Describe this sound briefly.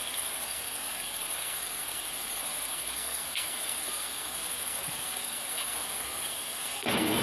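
A faint steady outdoor background.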